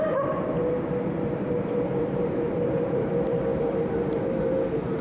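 Chime whistle of LNER A4 steam locomotive 60009 Union of South Africa, held as a long steady note, with a louder blast that bends in pitch just after the start. The approaching train's running noise is heard underneath.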